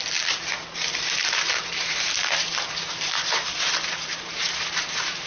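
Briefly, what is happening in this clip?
Pink plastic bubble-wrap packaging being unwrapped and handled by hand, crinkling and rustling with sharp crackles.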